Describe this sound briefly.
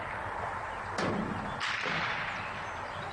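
Blank pistol shots fired during the dog's heeling exercise.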